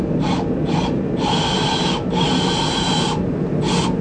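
Portable band saw run in several short bursts, the two longest near the middle, over a steady low hum.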